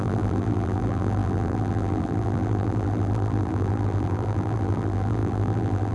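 Diamond DA42 twin's two engines and propellers droning steadily in the cockpit at approach power, with a slight regular pulsing.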